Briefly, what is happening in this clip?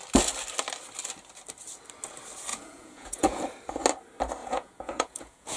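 Plastic model-kit parts being rummaged through and moved about on the bench: a string of light clicks, clatters and rustling.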